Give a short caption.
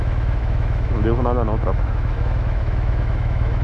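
BMW GS boxer-twin engine idling steadily at a standstill, its exhaust de-baffled.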